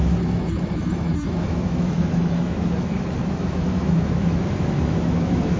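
Steady city street traffic noise with a continuous low hum, a constant buzzing drone.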